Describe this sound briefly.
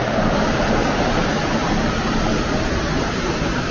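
Steady rushing of a shallow mountain stream flowing over rocks.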